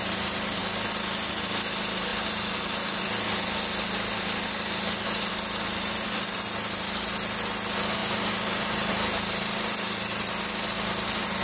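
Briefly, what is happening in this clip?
DOFF steam cleaner jetting steam from a hand lance onto a stone window sill and brickwork: a steady loud hiss, over the even hum of the machine running.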